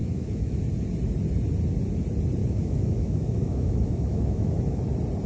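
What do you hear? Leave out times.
High surf breaking and its foam washing up the beach, mixed with wind buffeting the microphone.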